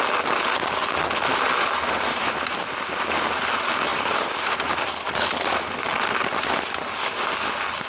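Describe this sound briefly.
Bicycle tyres crunching over packed snow.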